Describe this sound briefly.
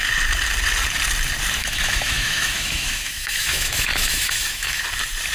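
Skis sliding and scraping over packed groomed snow at speed, a steady hiss with wind rushing on the microphone.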